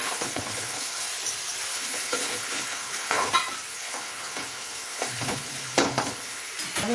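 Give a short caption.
Marinated chicken sizzling in hot oil in a steel pot while a steel ladle stirs it, with the ladle knocking and scraping against the pot several times.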